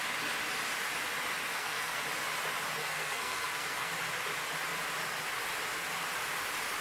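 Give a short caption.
Model trains rolling along the layout track.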